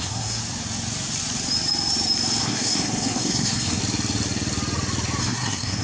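A small engine running steadily, with a rapid even pulsing, growing a little louder about three seconds in. A brief high chirp sounds about two seconds in.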